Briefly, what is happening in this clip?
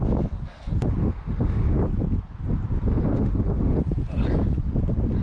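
Wind rumbling on the microphone, with an exhausted man's groans and heavy breathing after an all-out mile run.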